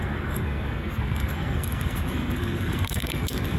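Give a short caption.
Striped skunk eating peanuts and seeds off a plate: soft crunching and small clicks as it chews and noses through the food.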